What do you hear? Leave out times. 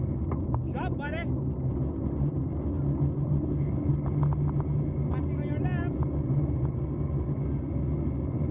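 Steady rumble of bicycle tyres rolling on a gravel path and wind on the microphone while riding, with a few short high chirps now and then.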